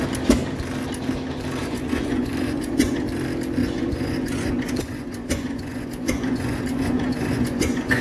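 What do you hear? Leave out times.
Antique hit-and-miss stationary gas engines running: a clatter of sharp, irregular clicks and pops over a steady hum.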